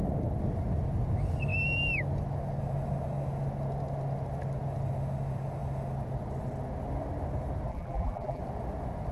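A single short, clear whistled bird call about one and a half seconds in: it rises, holds one pitch, then drops away. It sits over a steady low background rumble.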